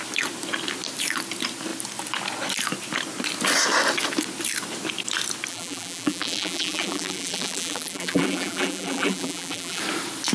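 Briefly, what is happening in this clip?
Close-miked chewing and wet mouth clicks of people eating chocolate cake topped with melted chocolate, a steady stream of sharp irregular smacks and clicks.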